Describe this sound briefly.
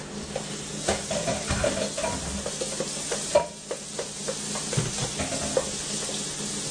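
Cornbread batter being mixed by hand in a plastic bowl: steady wet stirring and squishing, with a few light knocks against the bowl.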